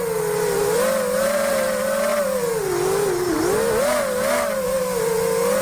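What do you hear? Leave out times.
Wizard X220 racing quadcopter's brushless motors and propellers whining, heard through its onboard camera.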